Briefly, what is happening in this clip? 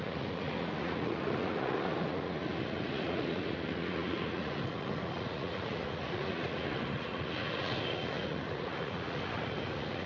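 Jet airliner engines running at low power while airliners move on the ground.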